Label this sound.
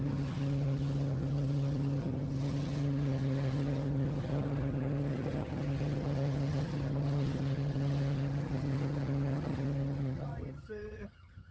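outboard motor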